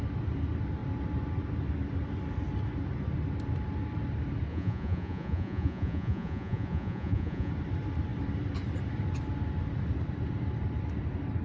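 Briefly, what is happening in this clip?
Boeing 787 cabin noise from a window seat over the wing: the GEnx turbofans and rushing airflow make a loud, steady low rumble with a faint steady whine above it, at low altitude on the approach.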